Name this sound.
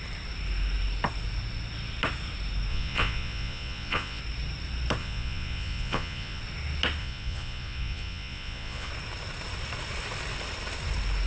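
knocking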